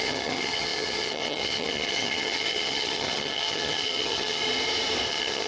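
Cabin running noise of a Tokyo Metro 05 series subway car under way: a steady rumble with faint steady whines. About a second in there is a short cluster of knocks.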